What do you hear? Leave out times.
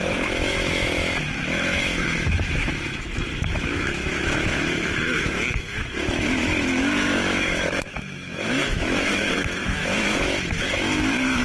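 Kawasaki motocross bike engine revving hard and rising and falling in pitch as the rider races, heard close up from the handlebar-mounted camera.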